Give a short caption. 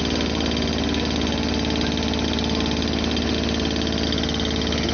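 Model aircraft engine running steadily.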